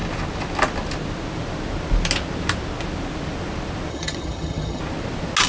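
A few light clicks and taps of small parts and tools being handled in an opened Mac Mini, with one sharper, louder click near the end.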